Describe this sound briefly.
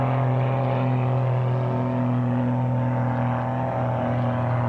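Diesel pickup truck engine at full throttle, pulling a weighted truck-pulling sled. It holds a steady high rev the whole way, climbs slightly in pitch.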